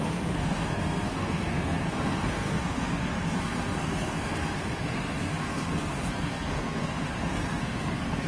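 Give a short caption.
Freight cars of a CSX manifest train (boxcars and covered hoppers) rolling past, giving a steady rumble and clatter of steel wheels on the rails.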